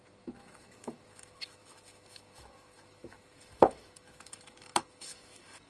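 Handling noise of a steel broad axe and its leather blade sheath being moved and fitted together on a wooden workbench: a scatter of light taps and knocks, with two louder knocks about three and a half and four and a half seconds in.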